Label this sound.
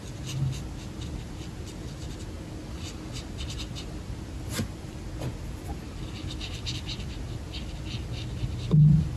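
paintbrush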